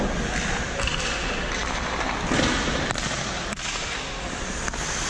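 Steady rink noise with several sharp knocks of hockey gear on ice and boards.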